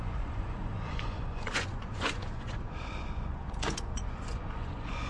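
A few sharp clicks and knocks over a steady low hum: two close together about two seconds in and a third near four seconds.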